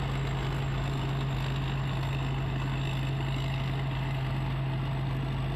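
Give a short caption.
Rice combine harvester running steadily while it cuts rice, a continuous engine hum with a thin high whine over it.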